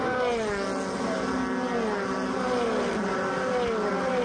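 Several USF2000 open-wheel race cars passing one after another at speed, each engine note dropping in pitch as it goes by.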